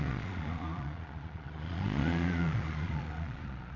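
Honda CM125 Custom's air-cooled parallel-twin engine running in neutral and revved with the throttle: a short blip right at the start, then a bigger rise in revs about two seconds in that falls back toward idle. This is an engine test.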